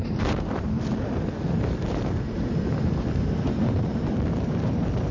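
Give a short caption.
Heavy wind rush buffeting the microphone on a motorcycle at highway speed, mixed with the motorcycle running.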